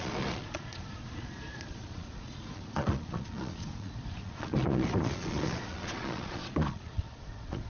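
Wooden knocks and thuds as a large wood sheet is handled and set against timber floor framing, with a soft rustle at first and the loudest cluster of knocks about five seconds in.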